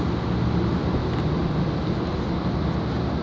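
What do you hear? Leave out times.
Steady low rumble of vehicle noise, even throughout with no distinct knocks or calls.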